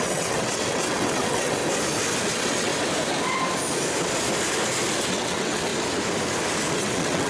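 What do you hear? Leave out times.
Freight cars of a mixed freight train rolling past close by: a steady, loud rush of steel wheels on the rails, with thin, high wheel squeals coming and going.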